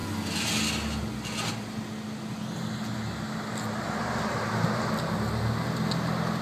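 2012 Ford Focus 2.0-litre four-cylinder idling steadily through a muffler-delete exhaust: the rear muffler and one resonator are removed, and straight 2¼-inch pipe runs into a Y-pipe with dual 2-inch tailpipes.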